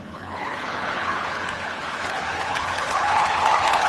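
Audience applauding, the clapping slowly growing louder.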